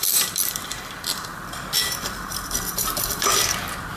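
Small metallic clicks and clinks as a bicycle caliper brake is unbolted: a socket tool works on the brake's mounting nut, then the loose caliper, nut and washers knock together in the hand. There is a quick run of clicks at the start, a single click about 2 s in, and a cluster about 3.3 s in.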